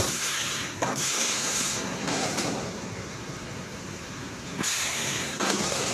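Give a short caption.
Semi-automatic PET stretch blow moulding machine cycling.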